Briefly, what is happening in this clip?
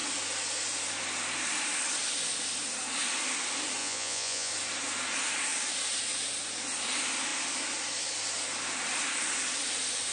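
Single-disc rotary floor scrubber running steadily with a low motor hum as its brush scrubs a soapy, wet rug.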